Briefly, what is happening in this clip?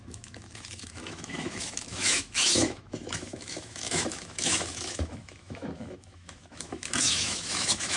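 Packaging being torn and crumpled as a present is unwrapped: irregular rustling and tearing.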